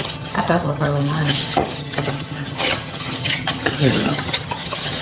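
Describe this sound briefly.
A stiff cardboard gift box being opened and handled: its lid and flaps rub and scrape, with scattered sharp clicks and knocks as the panels are folded back.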